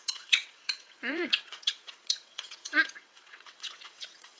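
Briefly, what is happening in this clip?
Cutlery clicking and clinking against dishes in scattered sharp taps during a meal.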